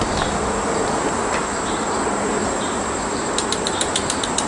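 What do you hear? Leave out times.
Swamp insect ambience: a faint, steady, high-pitched drone over a soft hiss.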